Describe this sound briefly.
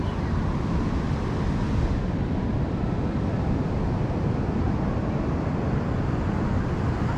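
Steady rush of ocean surf on a sandy beach, with wind buffeting the microphone.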